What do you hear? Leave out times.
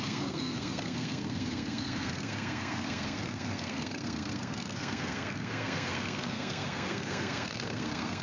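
A group of cruiser motorcycles riding past, their engines running loudly, with the engine note rising and falling as they pass.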